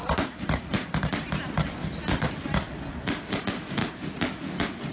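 Fireworks bursting overhead: a rapid, irregular string of sharp bangs, about four a second, that stops at the end.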